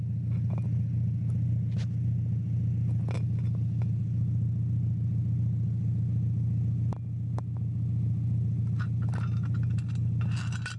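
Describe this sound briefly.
Mk3 Volkswagen Jetta's 2.0-litre four-cylinder idling steadily through a catback exhaust with a cheap eBay muffler and dual tips.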